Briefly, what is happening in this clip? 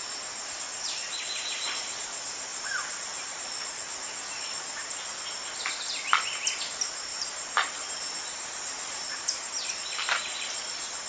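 Tropical forest ambience: a steady, high-pitched insect trill, with many short chirps scattered over it.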